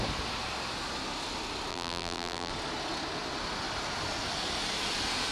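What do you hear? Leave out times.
Airbus A330 airliner's jet engines on final approach to landing.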